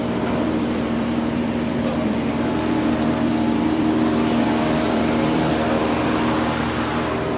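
Steady mechanical hum with a hiss and several held tones, the drone of running machinery such as pumps, filters or fans. The tones grow stronger about two and a half seconds in.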